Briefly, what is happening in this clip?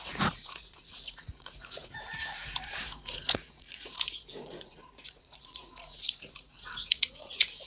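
Close-up eating sounds of pork belly and rice: chewing with many short, sharp, irregular wet smacks and clicks.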